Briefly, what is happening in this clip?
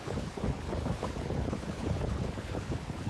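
Wind buffeting the microphone and water rushing past a motorboat under way, a loud, steady rumble that swells and dips.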